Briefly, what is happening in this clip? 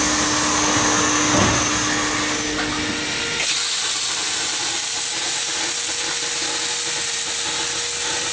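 Plasma cutter cutting sheet metal: a loud, steady air hiss with one faint constant whine.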